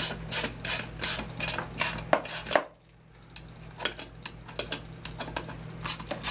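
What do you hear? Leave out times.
A ratchet wrench clicking in quick runs as the muffler bolts are backed out of a small two-stroke engine.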